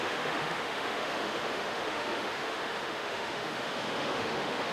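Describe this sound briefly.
Small sea waves breaking and washing along a pebble and rock shore.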